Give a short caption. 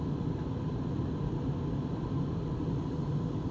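Steady cabin noise of a jet airliner in flight, heard from a window seat: the dull rush of the engines and airflow, with a faint steady whine.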